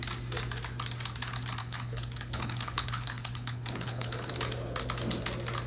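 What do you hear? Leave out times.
Fast, continuous typing on a computer keyboard, a dense run of key clicks over a steady low hum.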